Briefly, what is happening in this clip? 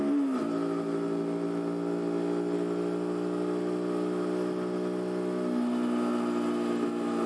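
Zontes G1 125 motorcycle's single-cylinder four-stroke engine running under way from a rider's-eye position, its note climbing slowly as it pulls through the gears.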